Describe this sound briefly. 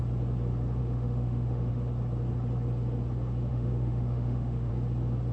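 A steady low machine hum at an even level.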